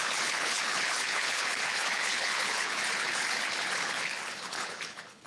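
Audience applauding, a dense clapping that holds and then dies away near the end.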